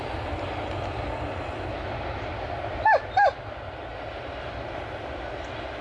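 A dog giving two short, high yips in quick succession, each falling in pitch, a little past halfway through, over a steady low background rumble.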